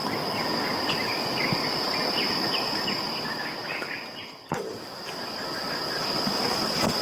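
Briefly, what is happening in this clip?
A steady high-pitched insect drone.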